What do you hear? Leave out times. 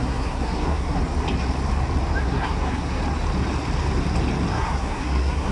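Water sloshing and splashing around legs wading through shallow river water, over a steady rumble of wind buffeting the microphone.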